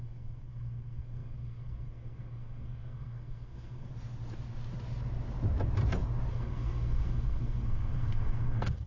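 Car idling with a steady low hum while a passenger gets out: a car door's latch clicks and the door opens about five and a half seconds in, and it shuts with a loud thunk about eight and a half seconds in. Right after that the sound cuts off suddenly.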